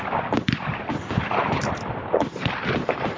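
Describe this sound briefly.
Aerial fireworks display: a near-continuous, rapid string of bangs from shells launching and bursting.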